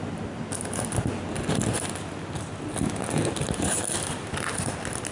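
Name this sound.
plastic packaging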